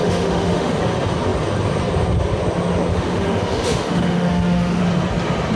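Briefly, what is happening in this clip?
Steady rumbling noise with a low hum, heard from the seat of a drop-tower ride as it is lowered toward the ground, with a couple of faint clicks.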